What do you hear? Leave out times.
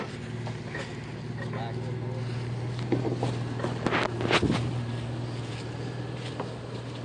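Toyota FJ Cruiser's V6 engine revving up and down under load as it climbs a rocky trail.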